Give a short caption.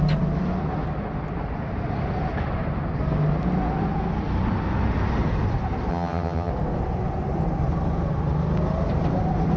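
Go-kart running at speed, heard from the driver's seat, its motor pitch rising and falling with speed through the corners.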